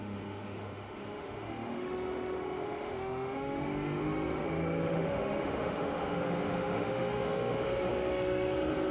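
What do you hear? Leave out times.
65 hp outboard motor pushing a 16-foot aluminum ski barge, with wind and water rushing past.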